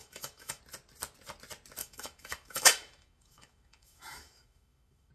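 Tarot cards being shuffled by hand: a quick run of crisp card clicks for about three seconds, ending in one sharp snap, then a brief soft rustle about four seconds in.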